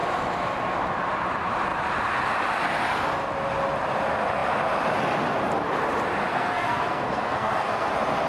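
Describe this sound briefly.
Motorway traffic passing below: articulated lorries and cars, a continuous steady noise of tyres and engines.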